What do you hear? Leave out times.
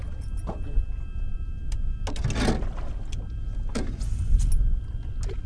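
A hooked chain pickerel splashing at the side of the boat as it is landed by hand, a string of short splashes and knocks over a steady rumble of wind on the microphone.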